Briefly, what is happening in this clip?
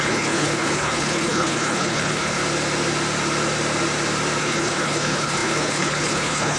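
Leica HistoCore Pearl tissue processor running its pump steadily, a constant hum with a hiss over it, as it drains xylene from the retort back into its reagent bottle.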